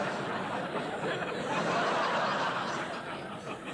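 Live audience laughing together, a crowd's laughter that eases off a little near the end.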